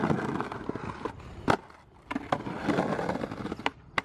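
Skateboard wheels rolling over rough stamped concrete, with a sharp board clack about midway. Near the end two quick clacks come as a flip trick is popped and the skater comes down.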